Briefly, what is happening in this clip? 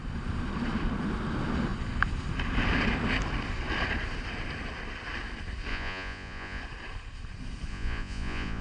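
Wind rushing over the camera microphone and a snowboard sliding over groomed snow during a run downhill.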